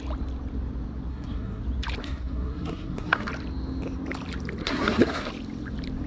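A hooked herabuna (Japanese crucian carp) splashing and thrashing at the water surface as it is played on the line, loudest about four and a half seconds in, with a few short splashes and clicks before it. A steady low hum runs underneath.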